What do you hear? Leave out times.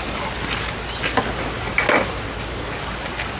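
Wooden paddle stirring thick mash in a large metal cooking pot over a wood fire.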